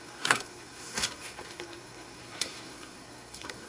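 A few light clicks and taps of a small circuit board, the FG085 DDS generator board, being set down and handled in an instrument case, the sharpest right at the start and about half a second in, with fainter ones later. A faint steady hum runs underneath.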